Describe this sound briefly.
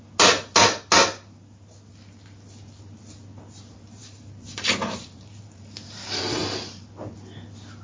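A serving utensil knocking against a plastic food tray: three quick loud knocks, as if tapping food off.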